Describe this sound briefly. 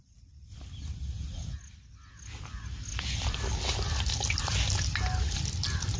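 Breaded fish fingers deep-frying in hot oil in an iron kadai, crackling and sizzling with many small pops.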